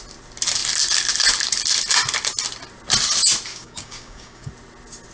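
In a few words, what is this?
card pack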